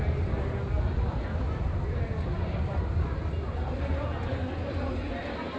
Shanghai Railway Station, China - Walking in the underpass
From the subway station to the train station via the underpass, The sound of the crowd, Store noisy sound, Binaural recording, Zoom H6+ Soundman OKM II
23 November 2013